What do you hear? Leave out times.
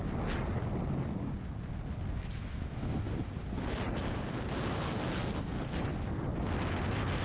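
Wind rushing over the microphone in the open back of a moving pickup-truck taxi, with the truck's road and engine noise underneath, steady throughout.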